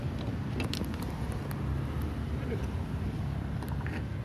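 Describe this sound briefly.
Street traffic noise, a steady low rumble of vehicles on the road.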